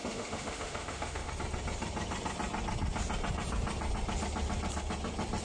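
An engine running with a fast, even knocking beat.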